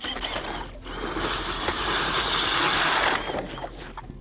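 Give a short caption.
Ice auger bit boring through about three inches of clear lake ice, a steady grinding as it cuts and throws out chips.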